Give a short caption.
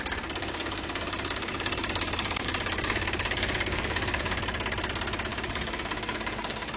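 Tractor diesel engine idling steadily.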